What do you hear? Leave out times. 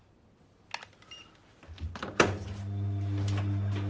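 Bosch VarioPerfect WAQ283S0 washing machine in its wash phase.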